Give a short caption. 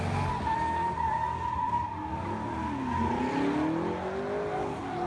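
Cars spinning donuts.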